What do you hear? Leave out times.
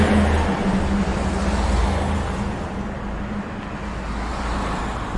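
Road traffic: a low engine hum with several vehicles passing one after another, each swelling and fading.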